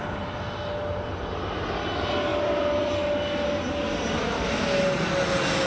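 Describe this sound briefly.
Jet airliner engines on final approach, a steady roar.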